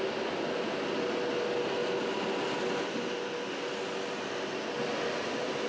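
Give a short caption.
Class 390 Pendolino electric train pulling out of the platform.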